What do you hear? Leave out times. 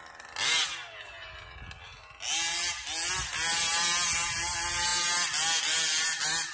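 HPI Baja RC buggy's small two-stroke gas engine revving up and down as it is driven.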